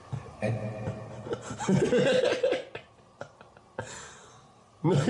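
Short vocal sounds and exclamations from a man, without clear words, loudest about two to three seconds in.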